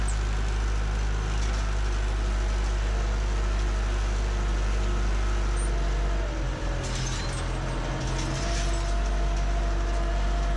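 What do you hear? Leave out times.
Massey Ferguson 590's four-cylinder Perkins diesel engine running steadily under load, heard from inside the cab, with an exhaust the owner calls healthy.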